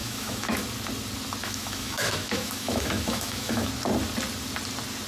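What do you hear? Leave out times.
Sliced button mushrooms and minced garlic sizzling in butter in a non-stick frying pan, with a wooden spatula stirring and scraping against the pan in frequent short clicks and taps.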